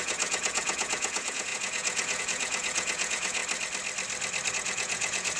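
Six-needle Brother Entrepreneur embroidery machine stitching satin columns of a tension test, a rapid, even run of needle strokes at a steady pace.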